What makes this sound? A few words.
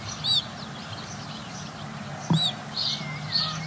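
house sparrow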